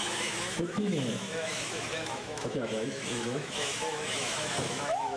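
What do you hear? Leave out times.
Electric motor and gearing of an R/C monster truck whining as it revs up and down while it drives and jumps on a concrete floor.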